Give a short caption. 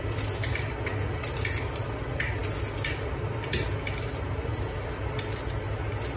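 Small knife cutting a red onion held in the hand, a run of irregular crisp cuts, with diced pieces dropping into an empty metal pressure cooker.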